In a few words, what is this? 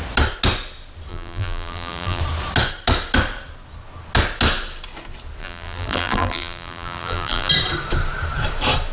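hammering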